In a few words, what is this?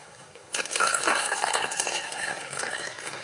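pouring water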